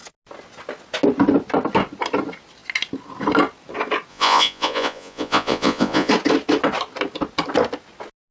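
Aftermarket roller-bearing blade guides being removed and fitted on a homemade wooden bandsaw: a quick run of short clicks, taps and knocks of metal parts against the wooden frame, stopping about a second before the end.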